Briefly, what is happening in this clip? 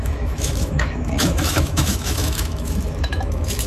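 Hands working with small craft materials.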